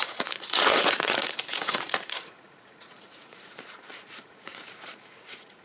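The foil wrapper of a Pokémon Guardians Rising booster pack crinkling and tearing open in the hands for about three seconds. After that come faint, scattered soft ticks as the trading cards are slid through the hand.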